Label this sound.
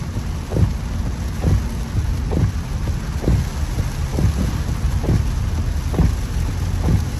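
rain on car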